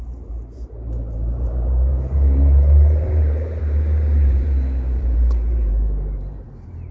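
Low engine rumble of a passing vehicle, swelling from about a second in and fading away near the end.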